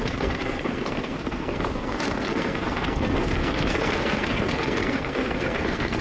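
Mountain bike riding over a stony trail: tyres crunching on loose rock under a steady rush of noise, with many small clicks and rattles from the bike and a heavier knock right at the start.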